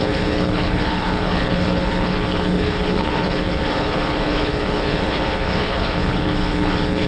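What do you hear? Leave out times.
Low, steady electrical mains hum: a stack of unchanging tones with a faint buzz and hiss under it.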